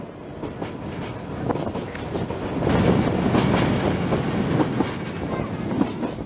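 Narrow-gauge passenger train rolling along the track, heard from an open-sided carriage: a steady rumble with the click of wheels over rail joints, growing louder about two and a half seconds in.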